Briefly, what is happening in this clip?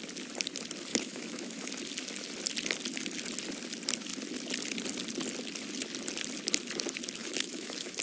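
Snow falling and pattering on leaves, branches and ground: a dense, irregular patter of small ticks over a steady hiss.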